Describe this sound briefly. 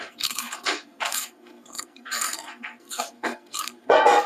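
Crisp puffed snack, Marty's Cracklin', being bitten and chewed close to the microphone: a run of irregular crunches.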